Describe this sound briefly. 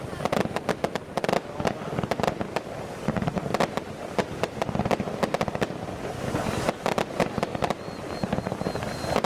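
Fireworks display.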